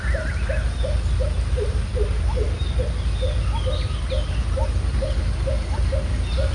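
A bird calling: a short note repeated about three times a second, with a brief warbling trill near the start, over a faint low hum.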